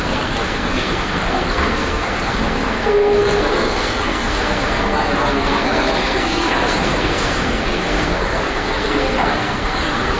臺北市立聯合醫院仁愛院區, Da’an Dist., Taipei City - In hospital
In hospital, Front payment counter
Taipei City, Taiwan